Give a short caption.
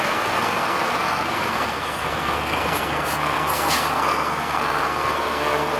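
1990 International 4900 fuel and lube truck's diesel engine running steadily.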